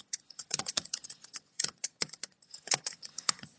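Typing on a computer keyboard: an irregular run of quick key clicks as a short phrase is typed, stopping shortly before the end.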